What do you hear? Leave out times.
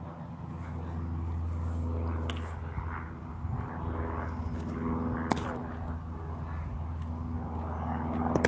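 A baseball smacking into leather gloves.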